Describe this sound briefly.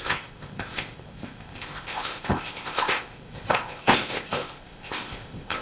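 Hands opening a box of hockey trading cards and its packs: irregular crinkling and rustling of the packaging, with many short sharp clicks.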